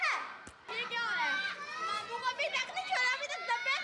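Children's voices calling out, several at once and high-pitched.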